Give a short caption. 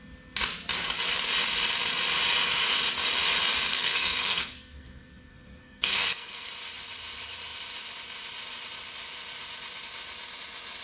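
Electric arc welding on the steel bracket of an excavator rake attachment: a sizzling hiss in several runs.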